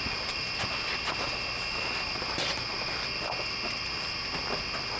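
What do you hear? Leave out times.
Steady, high-pitched chorus of night insects holding two even pitches.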